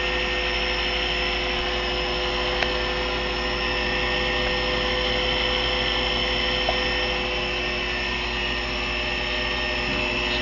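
Taig CNC mini mill's spindle running steadily as its end mill cuts out a profile: an even, constant whine with two faint ticks.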